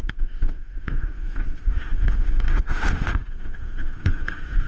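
Dirt bike riding through a flooded mud track, its engine running under a steady low rumble, with water splashing and many irregular knocks and bumps. Wind buffets the camera's microphone.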